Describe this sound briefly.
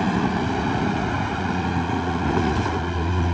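Caterpillar D6R XL crawler bulldozer's diesel engine running hard as it works.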